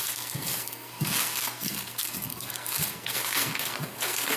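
Bubble wrap and plastic packaging crinkling and rustling in irregular bursts as it is handled, with a few small clicks, over a faint steady hum.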